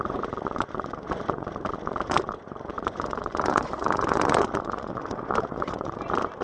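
Bicycle tyres rolling over the planks of a wooden footbridge: a steady rumble with a dense run of clicks and rattles, louder for about a second midway.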